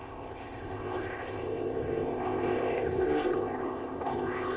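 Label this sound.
truck horn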